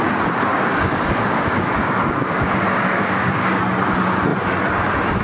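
Steady city road traffic noise, an even rumble with no single vehicle standing out.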